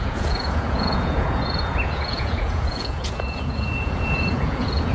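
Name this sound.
insect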